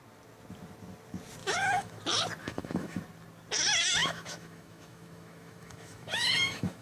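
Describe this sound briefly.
Kittens crying out while play-fighting.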